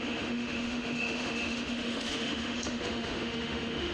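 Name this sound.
freight train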